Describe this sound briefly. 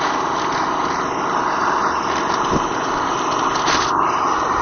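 FireMaple X3 canister gas stove's burner running steadily under a pot of about 250 ml of water, heating it to the boil: an even hiss with a few faint ticks.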